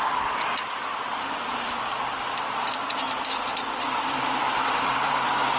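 Light scattered clicks and taps of small bolts, nuts and a metal intake bracket being handled as the hardware is started by hand, over a steady background hum of distant traffic.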